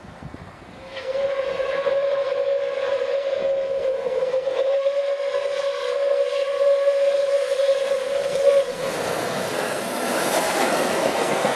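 Steam whistle of DR class 01 4-6-2 locomotive 01 1075 blowing one long steady blast of about eight seconds as it approaches, its pitch dipping briefly partway. The locomotive then rushes past close by at speed, a loud mix of steam and wheel noise.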